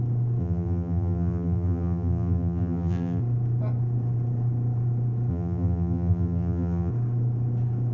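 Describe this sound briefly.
Small benchtop metal lathe running at a steady speed with a constant low hum, turning down a lead casting.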